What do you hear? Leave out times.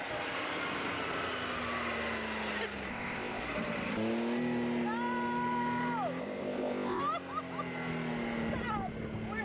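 Side-by-side dune buggy's engine running under way. Its pitch sinks slowly.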